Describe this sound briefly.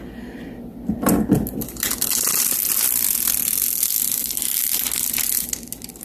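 Clear plastic protective film being peeled off a diamond painting canvas.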